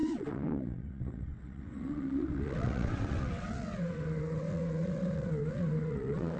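Electric motors and propellers of a 5-inch FPV quadcopter (iFlight Nazgul Evoque F5) whining in flight, with rushing air noise. The pitch follows the throttle: it climbs, drops away sharply about half a second in, then rises again and holds with a wavering pitch.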